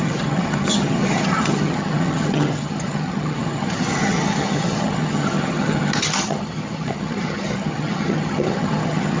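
Cardboard smartphone box being handled and opened on a wooden table: a few scattered taps and knocks as its seal is slit with a pen and the lid is taken off, over a steady low hum.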